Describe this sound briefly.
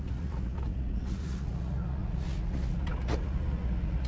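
Toyota Supra's twin-turbo 2JZ-GTE straight-six idling steadily, heard from inside the cabin, with a few light handling clicks.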